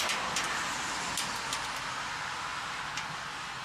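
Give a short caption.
A car passing on the road.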